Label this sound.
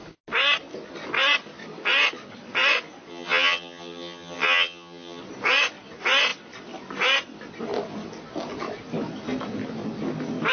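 bird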